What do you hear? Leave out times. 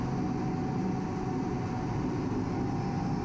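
Cockpit noise of an A-10 Thunderbolt II in flight: the twin TF34 turbofans and rushing air make a steady, dense roar with a few held tones.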